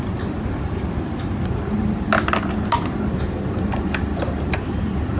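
A few sharp plastic clicks and rattles from an RJ45 patch-cable plug being handled and pushed into a mobile radio's front microphone socket, the loudest about three seconds in, with a couple of lighter ticks after.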